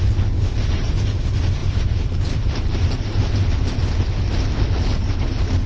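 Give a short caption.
Cab noise of an EP07 electric locomotive running at speed: a steady heavy rumble of wheels on rail with wind rush.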